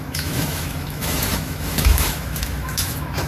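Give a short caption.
Close-up eating sounds of spaghetti: wet chewing and slurping, with small clicks of a fork against a cardboard tray, over a steady low hum.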